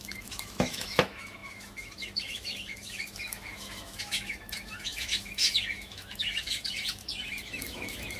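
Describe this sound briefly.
Plastic and foil chocolate-bar wrappers crinkling and rustling as they are handled and pulled open, with sharp crackles.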